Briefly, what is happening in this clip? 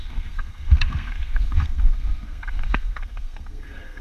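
Airsoft gunfire in an indoor arena.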